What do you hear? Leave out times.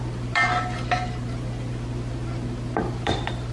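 Dishes and cutlery clinking: a few separate clinks, some with a short ring.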